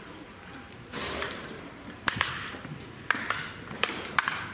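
Sharp cracks of a wooden baseball bat hitting soft-tossed balls in batting practice. They come as a series of separate hits, some in quick pairs.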